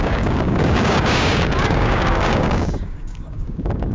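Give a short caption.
Wind rushing over a phone's microphone in a moving car.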